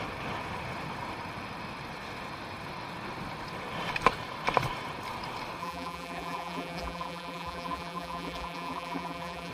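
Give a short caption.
Steady rolling and wind noise from a bicycle riding along a paved road.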